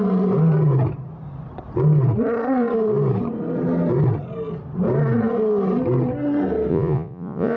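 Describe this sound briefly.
Lion roaring in about four long calls that rise and fall in pitch.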